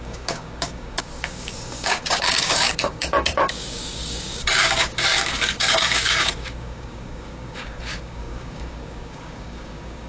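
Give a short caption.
Handling of a Kracie Tsukameru Fushigidama DIY candy kit: plastic packaging crinkling and small plastic spoons tapping and scraping in the kit's plastic trays while the solutions are mixed.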